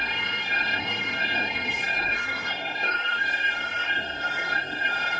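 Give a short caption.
Yodalarm YO5 level crossing alarm sounding continuously.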